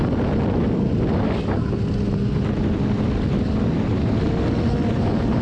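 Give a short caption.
Several motorcycle engines revving, their pitches rising and falling and overlapping one another.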